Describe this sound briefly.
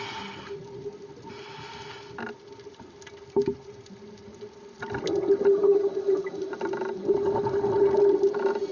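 Scuba divers' regulators heard underwater.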